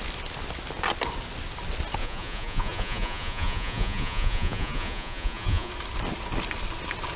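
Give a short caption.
Mountain bike ride on dirt and gravel trail: a steady low rumble of tyre and wind noise, with knocks and rattles from the bike going over bumps.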